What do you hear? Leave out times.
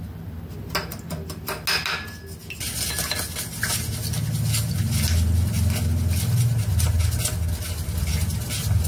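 Spoon stirring sauce in a small ceramic bowl.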